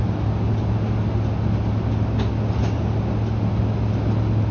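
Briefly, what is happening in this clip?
Isuzu KL-LV280N1 city bus heard from inside the cabin while it is driving: the diesel engine drones steadily, with a few short clicks and rattles from the interior.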